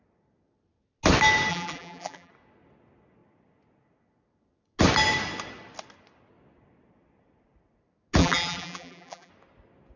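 Gewehr 98 bolt-action rifle in 7.92×57mm Mauser firing three shots, spaced about three and a half seconds apart. Each is a sharp crack with a ringing, echoing tail, and a short click follows about a second after each shot.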